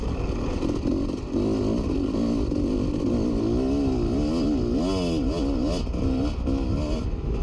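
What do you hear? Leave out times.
1996 Kawasaki KX250's single-cylinder two-stroke engine, breathing through an FMF Gnarly expansion pipe, revving up and down over and over as the bike accelerates, shifts and backs off on a dirt track.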